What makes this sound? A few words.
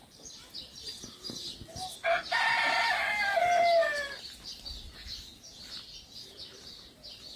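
rooster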